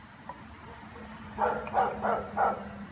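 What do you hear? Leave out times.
German shepherd barking: a quick run of three barks.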